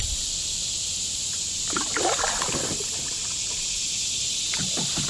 Recording from packraft while paddling down Meramec River
Missouri, United States, 22 August 2021